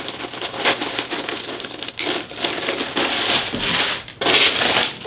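Paper and cardboard packaging rustling and crinkling as a gift box is opened and its paper wrapping handled, with a couple of sharp snaps about one and two seconds in.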